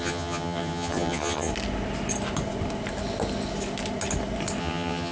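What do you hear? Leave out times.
Flush side cutters snipping the excess resistor leads off a freshly soldered circuit board: a few faint, sharp clicks at irregular intervals.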